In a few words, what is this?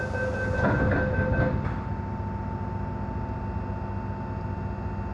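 train doors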